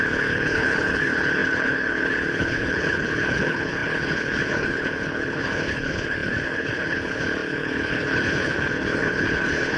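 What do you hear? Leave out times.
Kawasaki Ninja 300's parallel-twin engine, heard from on board while riding.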